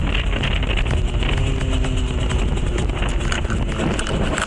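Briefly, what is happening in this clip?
CPI SM 50's 50 cc two-stroke engine, fitted with an SCR aftermarket exhaust, running under way, with heavy wind buffeting on a handlebar-mounted camera.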